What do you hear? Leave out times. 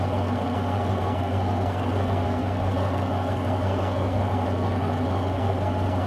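Hennessey Venom GT's twin-turbo V8 cold-starting.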